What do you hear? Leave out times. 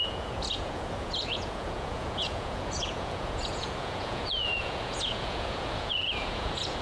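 Small birds calling.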